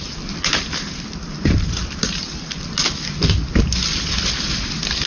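Bolo knife chopping the root tails off freshly dug cassava tubers: a handful of sharp, irregularly spaced cuts.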